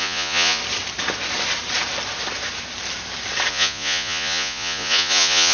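A disposable diaper rustling and crinkling as it is handled and fitted onto a silicone baby doll, with a few sharper crackles near the end.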